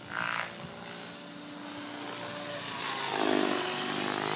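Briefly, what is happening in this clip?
Mikado Logo 800 electric RC helicopter flying 3D aerobatics: rotor blades and motor whining, their pitch shifting up and down as it manoeuvres.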